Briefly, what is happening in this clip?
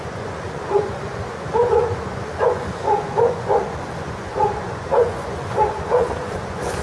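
A dog barking repeatedly in short, irregular runs of barks, over a steady low background rumble.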